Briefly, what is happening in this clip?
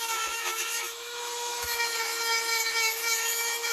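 Dremel 4300 rotary tool running at high speed with a Manpa cutter carving into Arbutus wood. The motor's whine wavers and dips in pitch as the cutter bites, with two spells of rapid pulsing.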